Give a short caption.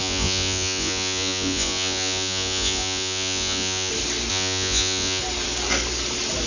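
Slices of samgyupsal (pork belly) frying on a hot grill: a steady sizzling hiss with scattered small pops of spitting fat.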